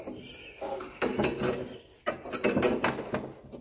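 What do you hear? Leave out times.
Light metal clicks and clanks as a steel pin is handled and worked into the mule drive's mounting bracket on a John Deere garden tractor.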